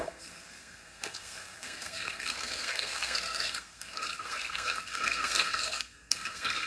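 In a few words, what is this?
stirring spoon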